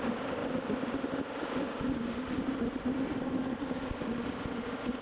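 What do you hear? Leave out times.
Honey bees buzzing close around the microphone over an opened hive, a dense, wavering hum whose pitch bends as bees fly past, with a few light knocks.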